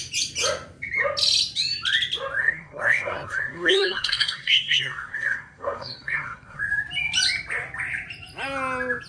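Hill myna calling in a rapid, almost unbroken run of whistles, chirps and squawks, many of them gliding up or down in pitch.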